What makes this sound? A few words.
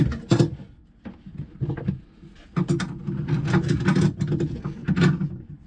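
tool clanks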